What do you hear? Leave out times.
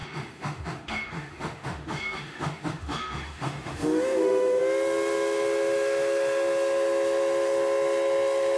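Steam locomotive working under way, its exhaust chuffing in an even, rapid rhythm.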